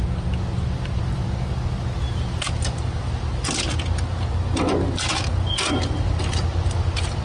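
A kitchen knife blade scraping and tapping over a fish fillet and the paper beneath it as seasoning is spread, several short scrapes, the loudest about four and a half to five and a half seconds in, over a steady low rumble.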